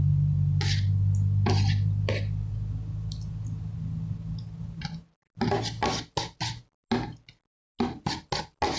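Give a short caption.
Long acrylic fingernails tapping on a disposable noodle bowl.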